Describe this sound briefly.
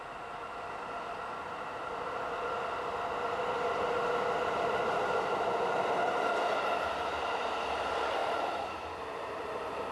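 KiYa E195 diesel rail-transport train passing close by.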